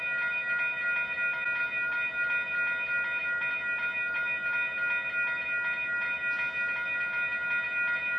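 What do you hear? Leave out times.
Railroad crossing warning bell ringing continuously: the crossing signal stays active while a stopped freight train blocks the crossing.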